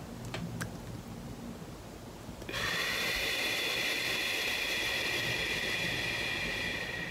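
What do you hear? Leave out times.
A woman's slow, deep breathing.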